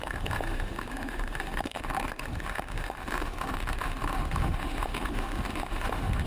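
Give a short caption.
Rough rolling noise of travel over a bumpy dirt and grass forest track, with steady rumble and many irregular knocks, clicks and rattles.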